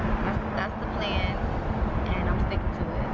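Car cabin noise while riding: a steady low rumble of road and engine noise with a faint steady hum, and brief snatches of voices.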